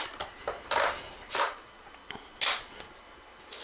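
Sealed trading-card packs being flipped over and handled on a tabletop: about four brief rustling swishes, roughly a second apart.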